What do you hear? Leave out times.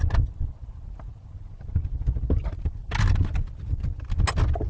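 Footsteps on a bus floor and irregular metallic clanks and rattles from hand work around a generator on its mounting frame. They come in several clusters of a few knocks each, with quieter stretches between.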